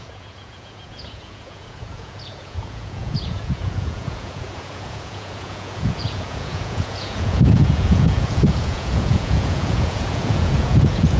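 Wind gusting across the microphone, a low buffeting rumble that builds from about two and a half seconds in and is strongest in the second half.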